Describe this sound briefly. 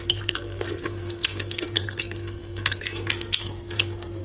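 Chopsticks clicking and scraping against a ceramic bowl of braised stew as food is picked out, in short irregular clicks, over a steady low hum.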